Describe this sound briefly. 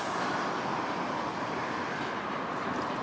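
Hiroshima Electric Railway 'Green Liner' tram running past close by on street track.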